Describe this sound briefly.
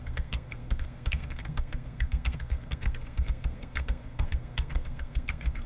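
Continuous typing on an Akko ACR Top40 keyboard with Akko Fairy silent linear switches and Hyperfuse SA-profile double-shot ABS keycaps: a dense, unbroken stream of soft, low-pitched keystrokes.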